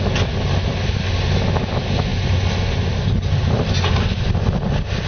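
Tracked hydraulic excavator's diesel engine running with a steady low drone, a thin whine over it for a couple of seconds from about half a second in, and a few short clatters during demolition work.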